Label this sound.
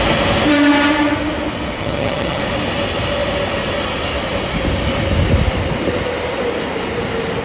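train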